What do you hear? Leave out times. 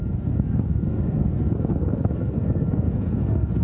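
Antares rocket's first stage, two RD-181 engines at full thrust, heard as a steady low rumbling noise during ascent.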